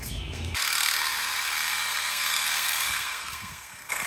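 Cordless reciprocating saw cutting metal on an automatic transmission's case: a steady cutting noise from about a second in, fading out near the end.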